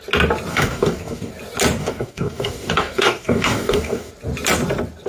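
Make-and-break igniter and valve gear of a Nelson Brothers hit-and-miss engine clicking as the flywheel comes around, with a sharp snap about every one and a half seconds and lighter mechanical clicks between. Each snap marks the igniter tripping for the spark.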